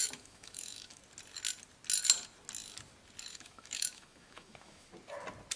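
Ratchet clicking in short, irregular bursts as it turns the injector hold-down bolt on the OM642 diesel, a bolt that stays tight in its threads.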